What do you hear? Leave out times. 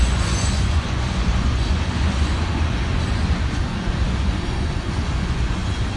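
Freight train of oil tank cars rolling past: a steady rumble of steel wheels on rail.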